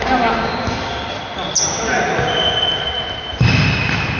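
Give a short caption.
Indoor futsal play in a sports hall: the ball kicked with several sharp thumps, short high shoe squeaks on the court floor, and players shouting to each other, echoing in the hall.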